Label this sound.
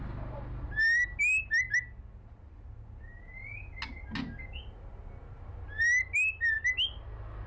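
songbird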